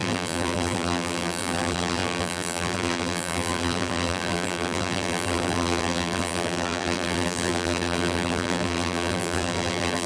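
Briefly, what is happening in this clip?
Freight train of tank cars rolling past close by: steady noise of steel wheels running on the rails, with short high-pitched accents here and there.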